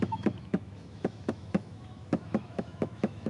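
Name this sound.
knocking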